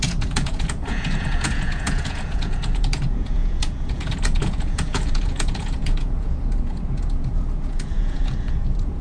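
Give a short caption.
Typing on a computer keyboard: irregular key clicks in short runs with pauses between them.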